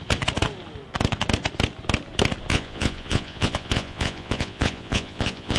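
Professional fireworks: a barrage of tailed comets firing in quick succession, heard as a rapid run of sharp bangs, about four or five a second.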